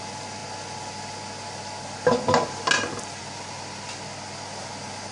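Metal frying pan clattering against the gas hob three times in quick succession about two seconds in, over a steady hum.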